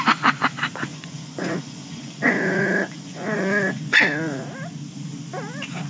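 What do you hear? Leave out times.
West Highland white terrier puppy growling and barking in play: a string of short wavering growls and whines.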